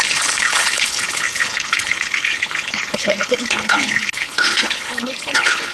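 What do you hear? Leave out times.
Noodles frying in a large wok of hot oil: a steady sizzle and crackle.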